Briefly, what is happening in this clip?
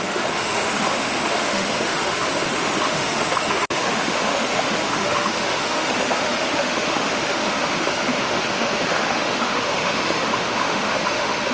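Mountain river flowing steadily, a continuous rushing of water with no breaks.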